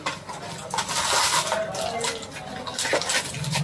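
Small cardboard parts box being turned over and opened by hand: a rustle of cardboard and packing, strongest about a second in, with a few light taps.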